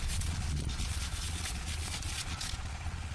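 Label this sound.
rustling leaves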